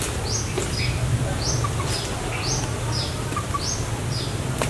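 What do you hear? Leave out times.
A bird calling over and over.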